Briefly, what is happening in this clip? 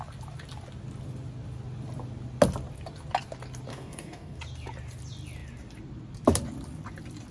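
A young pit bull chewing and tearing at a whole raw chicken: wet chewing and smacking, broken by a few sharp cracks.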